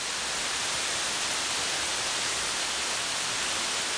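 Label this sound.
waterfall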